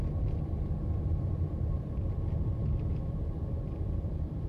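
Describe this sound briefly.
An emergency-vehicle siren wailing.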